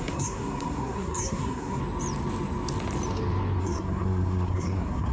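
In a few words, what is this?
nestling bird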